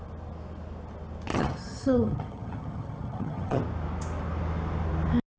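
Two sharp knocks of objects set down on a tabletop, about two seconds apart, over a steady low hum. Just after the first knock comes a short voice sound that falls in pitch.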